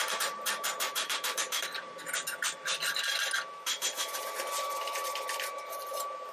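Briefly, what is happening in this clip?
Stick (SMAW) arc welding a steel pipe to a steel base plate.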